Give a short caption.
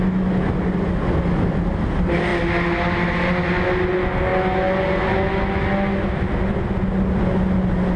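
Car engine and exhaust pulling steadily while driving through a road tunnel.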